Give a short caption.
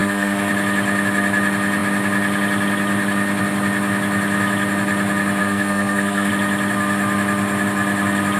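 CNC lathe running through a turning cycle: a steady hum of several tones from the spindle drive and feed motor.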